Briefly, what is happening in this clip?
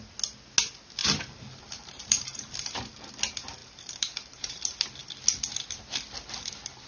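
Metal spatula scraping against an Ender 3's build surface as it is worked under a firmly stuck PLA print, with irregular small clicks and crackles of the plastic brim giving way.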